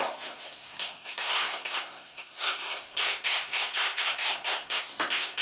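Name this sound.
scraping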